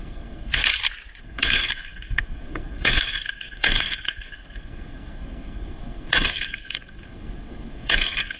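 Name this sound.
shotgun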